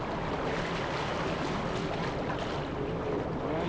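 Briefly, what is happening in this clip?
Water splashing and sloshing against a canoe hull as a young orca surfaces and rolls alongside, with wind buffeting the microphone.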